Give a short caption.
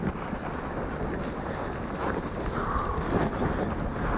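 Downhill mountain bike tyres sliding and scraping through loose dirt, with the bike rattling over the rough ground under heavy wind noise on the microphone.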